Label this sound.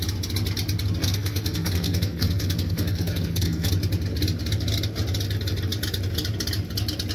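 car engine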